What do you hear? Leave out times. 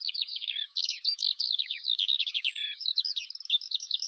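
Eurasian skylark (Alauda arvensis) singing: a rapid, unbroken stream of high warbling and trilling notes that runs on without pauses.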